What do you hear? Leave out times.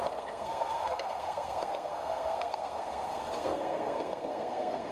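Ride-on live-steam Pacific (4-6-2) locomotive running with a passenger train, a steady rushing of exhaust and running gear, with a few sharp clicks.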